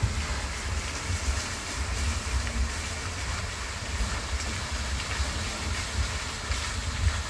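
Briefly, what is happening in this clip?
Wind buffeting the microphone: an uneven low rumble that rises and falls in gusts throughout, over a faint outdoor hiss.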